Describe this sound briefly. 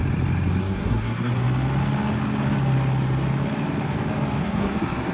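Kubota tractor's diesel engine running under load as it pulls a rotary tiller through wet paddy mud, its note rising and falling.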